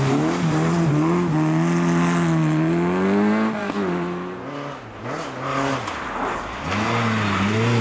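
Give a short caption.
Rally car engines on a snow stage.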